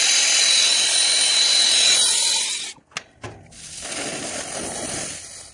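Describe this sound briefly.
Brazing torch flame hissing steadily with a faint high whistle while copper joints on a heat pump reversing valve are brazed.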